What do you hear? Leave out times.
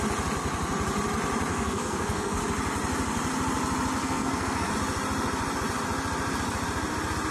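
Two-wheel hand tractor converted into a brush mower, its single-cylinder diesel engine running steadily while it clears undergrowth.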